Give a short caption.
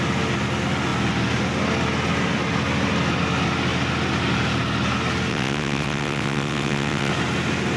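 Sonalika DI-50 RX Supreme tractor's diesel engine running steadily under load, heard from the driver's seat, as the tractor works through a muddy paddy field.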